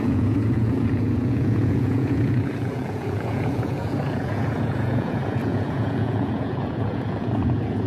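A field of small winged dirt-track sprint cars running together in a pack, their engines making a loud, steady, continuous sound as they pass.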